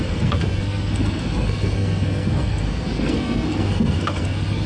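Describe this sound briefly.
Kristal electric deep-drop reel winding line in under load, a steady low motor hum with a few small knocks.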